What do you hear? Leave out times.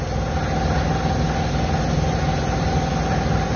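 Steady machine hum that holds several fixed tones, unchanging, like a motor or engine running at idle.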